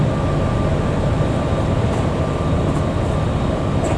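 Coach bus running while parked, heard from inside the cabin: a steady low rumble with a faint, steady high tone above it.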